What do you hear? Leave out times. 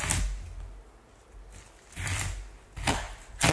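A large kitchen knife cutting through a whole watermelon's rind on a wooden cutting board: about eight crisp, crunching cuts, each with a dull thud.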